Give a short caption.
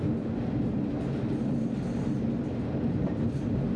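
Sanriku Railway diesel railcar running along the line, heard from inside the car: a steady engine drone, with the wheels clicking over rail joints now and then.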